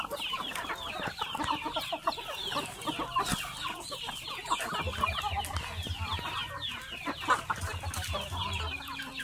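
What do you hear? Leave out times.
A flock of young chickens clucking and calling continuously as they peck at corn sprouts.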